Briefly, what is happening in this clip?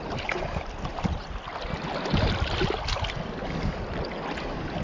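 Water splashing and sloshing around a kiteboard in shallow water, with wind buffeting the microphone.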